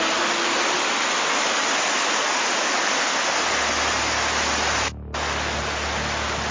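Fast mountain stream rushing and tumbling over rocks in a small cascade, a loud steady hiss of water. A deeper rumble joins about three and a half seconds in, and the sound cuts out for a split second about five seconds in.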